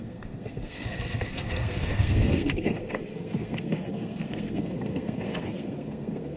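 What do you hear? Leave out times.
Wind on the microphone and water lapping against a plastic kayak hull, with scattered light clicks and knocks from the kayak and gear.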